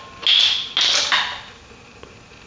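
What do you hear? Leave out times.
A Tillotson 212 small engine, built with a Hot265 cam and fitted with a side-exit header and RLV muffler, is being started on its electric starter.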